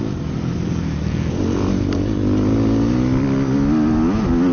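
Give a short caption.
Off-road race motorcycle's engine heard from on board, its pitch rising and falling as the rider works the throttle.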